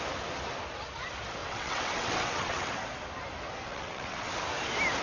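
Ocean surf breaking and washing on a sandy beach, with wind rumbling on the microphone.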